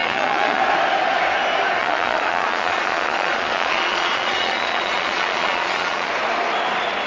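Boxing ring bell rings once to end the round, fading within about a second, then a crowd applauds with steady, noisy arena applause.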